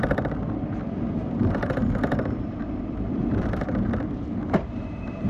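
Hong Kong double-decker tram running, heard from on board: a steady low rumble with repeated bursts of fast rattling and clattering from the car, and one sharp click about four seconds in.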